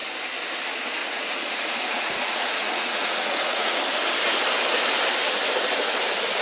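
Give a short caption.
Coal-fired Gauge 3 live steam model locomotive running with its coaches on garden track: a steady steam hiss and running noise on the rails.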